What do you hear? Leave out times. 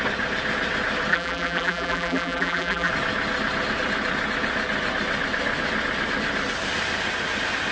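Band sawmill cutting a teak log: the running saw and its drive give a steady mechanical noise with a hissing rasp of the blade in the wood.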